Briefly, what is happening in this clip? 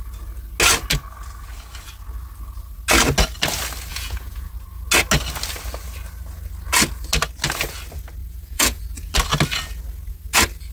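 Pickaxe and shovel digging into hard, dry, stony earth.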